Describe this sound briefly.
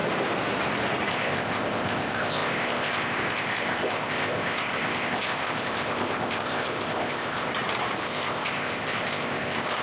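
Diesel engines of two high-reach demolition excavators, a Liebherr 974 and a Hitachi 870, running steadily. Over them comes a continuous crackle and clatter of concrete debris breaking and falling as their tools crunch into the building.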